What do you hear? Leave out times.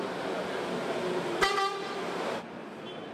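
Street ambience with traffic noise and distant voices.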